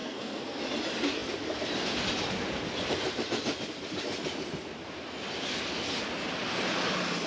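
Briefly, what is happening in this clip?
Freight train cars passing close at speed: a steady loud rumble of steel wheels on the rails, with repeated clicks and clacks from the wheels.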